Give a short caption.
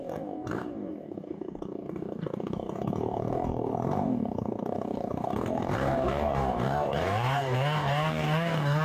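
Two-stroke chainsaw engine revved in repeated bursts.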